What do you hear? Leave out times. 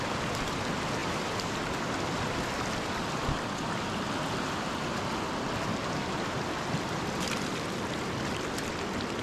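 Rushing river water: a loud, steady roar of fast-flowing water.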